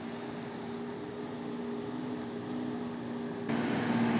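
Diesel engine of a loaded tipper truck labouring uphill on a gravel road as it approaches, a steady hum growing louder, with a sudden jump in loudness near the end as it comes close.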